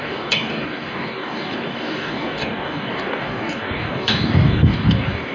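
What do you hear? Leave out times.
Spanner clicking against nuts and bolt heads as bolts on a lathe carriage are tightened: a few scattered sharp metallic ticks.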